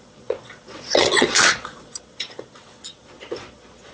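Two Shiba Inu dogs at play: a short breathy burst from one of them, in two quick parts, a little over a second in, followed by light scattered clicks of paws and mouths.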